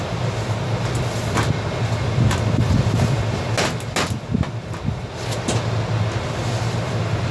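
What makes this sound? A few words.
air duct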